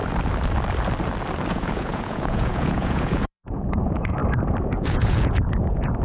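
Heavy rain pouring down in a thunderstorm, a dense hiss; after a sudden cut about halfway through, individual raindrop hits stand out sharply.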